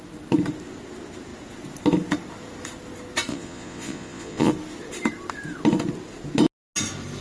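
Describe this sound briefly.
Metal fork pricking flatbread dough on a copper tray, its tines tapping through the dough onto the metal in about ten irregular taps, some in quick pairs.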